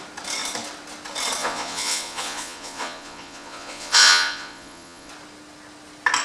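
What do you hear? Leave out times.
Ratchet wrench clicking in short runs on a bolt of the tractor's front axle housing, a bolt too loose for the ratchet to work cleanly.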